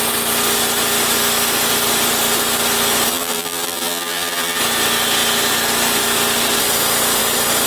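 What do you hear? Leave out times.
TimberKing 1220 portable bandsaw mill running steadily.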